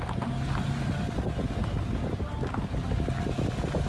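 Car driving along a mountain road, heard from inside the cabin: a steady low engine and road hum with wind buffeting the microphone and frequent small clicks and rattles throughout.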